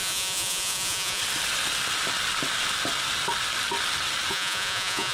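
Ground meat sizzling steadily in a frying pan, with a scattering of light ticks as diced squash is tipped in from a bowl.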